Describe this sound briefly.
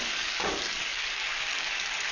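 Tamarind juice sizzling in hot oil with chopped garlic in a non-stick frying pan, a steady hiss that slowly eases.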